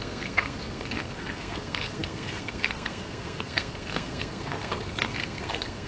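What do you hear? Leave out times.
Close-miked eating sounds of someone chewing a mouthful of soft, warm cookie pizza topped with chocolate spread and peanut M&Ms: quiet, irregular wet smacks and clicks.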